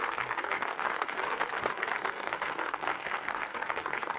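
A crowd of onlookers applauding, many hands clapping steadily.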